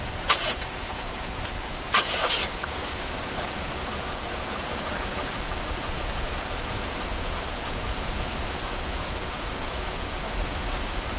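Steady outdoor background noise with a low rumble. It is broken by two short, sharp clicks or knocks about one second and two seconds in.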